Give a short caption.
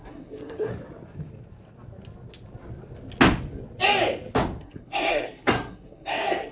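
Step team performing: one sharp stomp or clap early.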